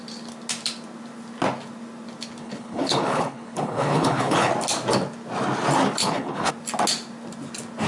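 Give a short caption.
Plastic LEGO bricks clicking and clattering on a tabletop: irregular sharp clicks and short rattles as hands rummage through a loose pile and press pieces together.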